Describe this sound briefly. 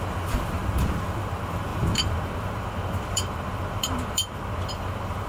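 Steady low rumble inside the carriage of a Renfe AVE S-102 (Talgo 350) high-speed train moving slowly, with a faint steady hum. Over it come about half a dozen sharp, light clicks.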